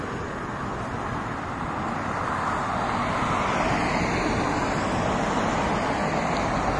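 Road traffic noise from a car passing on the adjacent road, swelling from about halfway through, with wind rumbling on the microphone.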